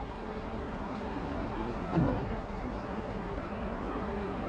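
Sliding passenger doors of an Odakyu 3000 series commuter train closing, with a short thud about two seconds in, over a steady background rumble from the train.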